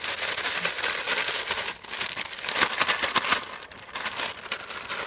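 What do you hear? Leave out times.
Scattered small clicks and snaps.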